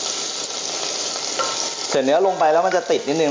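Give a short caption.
Cubes of beef sizzling as they fry in hot oil in a stainless steel saucepan.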